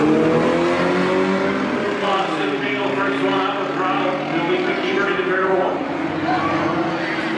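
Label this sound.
race car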